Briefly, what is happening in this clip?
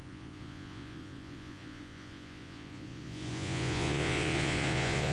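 Chevrolet Silverado ZR2 pickup's V8 running at low speed as it tows a teardrop trailer along a gravel road.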